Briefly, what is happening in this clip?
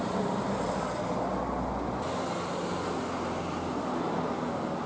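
Customised diesel trucks driving past one after another in street traffic, their engines and exhaust running low over the road noise.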